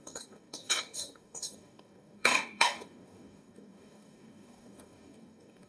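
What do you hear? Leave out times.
A metal spoon clinking and scraping against a plate and a cut-glass bowl as boiled peas are pushed off the plate into the bowl: a quick string of light clinks.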